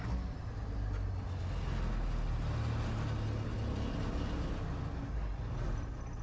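Zimbru A1800 articulated tractor's engine running steadily with a deep rumble. The sound drops off right at the end.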